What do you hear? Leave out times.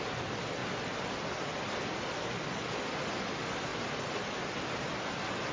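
Loud, steady rushing noise of a fish-processing line: conveyor belts and machinery running.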